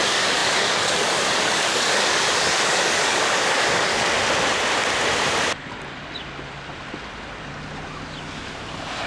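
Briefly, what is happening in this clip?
Muddy floodwater rushing and churning across a paved street, a loud steady rush.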